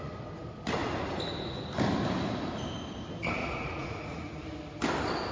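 Badminton rackets striking a shuttlecock in a doubles rally, five sharp hits about one to one and a half seconds apart, each ringing on in a large echoing hall. Between the hits, short high squeaks from players' shoes on the court floor.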